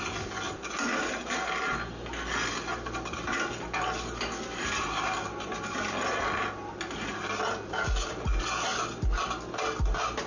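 Metal spoon stirring and scraping across the bottom of a cast iron skillet through a thin flour-and-water gravy, deglazing the browned bits stuck to the pan. A few low knocks near the end.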